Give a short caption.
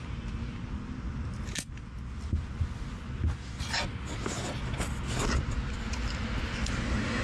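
A girl screaming and crying some way off, her voice wavering up and down.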